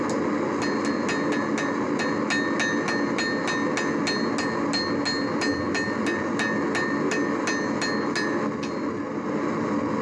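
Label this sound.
hammer on anvil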